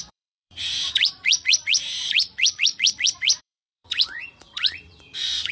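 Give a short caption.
Common tailorbird calling.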